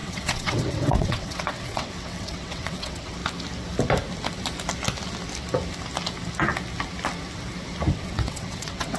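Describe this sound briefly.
Seasoned turkey sausage, peppers, onion and celery sizzling in a skillet while a utensil stirs them, with scattered clicks and taps against the pan.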